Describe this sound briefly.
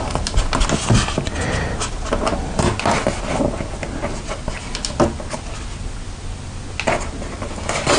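Small screwdriver driving control-horn screws through an EPO foam tail surface into a backing plate, with the foam parts rubbing as they are handled: faint scratching and scattered small clicks.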